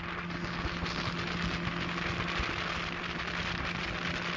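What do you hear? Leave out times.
Outboard motor of a small open boat running steadily at cruising speed, a constant low engine tone under the rush of water and wind.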